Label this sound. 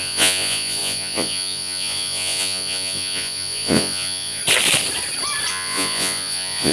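harvesting chisel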